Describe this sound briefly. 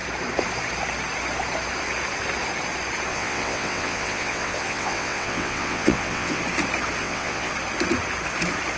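Steady rush of running water, like a stream.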